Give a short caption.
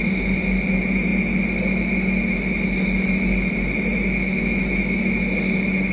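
Steady chorus of night insects: several unbroken high-pitched tones over a low hum, with no neck crack heard.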